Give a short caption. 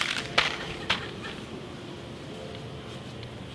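Candy boxes and bags rustling and clattering as they are handled on a store shelf.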